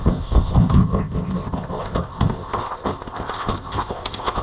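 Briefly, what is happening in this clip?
Footsteps on dirt and the clatter of carried gear as an airsoft player moves through a course, an uneven run of scuffs, clicks and knocks over a steady low rumble.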